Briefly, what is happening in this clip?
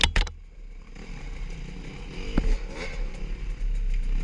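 Dirt bike engine on a helmet-mounted camera, revving up and down constantly as the rider works the throttle over a rough trail, with rattling from the bike.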